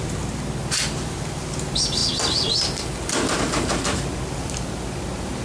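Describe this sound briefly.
A hand scratching, tapping and rustling on the newspaper lining a cage floor.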